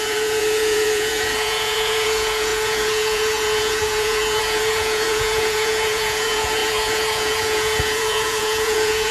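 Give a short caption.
HOTOR handheld 12 V car vacuum cleaner running steadily: a constant high motor whine over the rush of its suction as the nozzle is worked over a carpeted floor mat.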